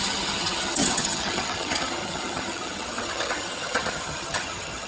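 Eufy RoboVac 30C robot vacuum running as it rolls across the floor and mats: a steady whir of its suction motor and brushes, with one sharp knock about a second in and a few faint ticks after.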